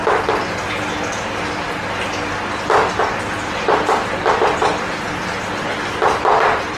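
Chalk on a blackboard as words are written: short taps and scratches in small irregular clusters, over a faint steady hum.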